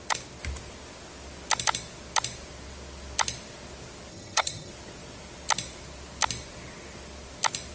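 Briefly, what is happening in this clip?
Computer mouse clicking.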